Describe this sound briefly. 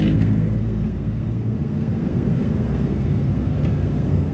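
Steady road and engine rumble inside a moving minivan on the highway.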